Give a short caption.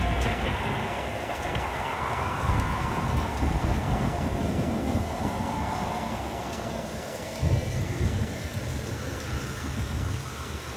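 Ambient sound-design soundtrack.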